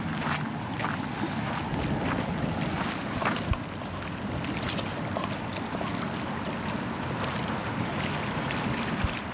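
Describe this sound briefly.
Wind blowing on the microphone over a steady low hum.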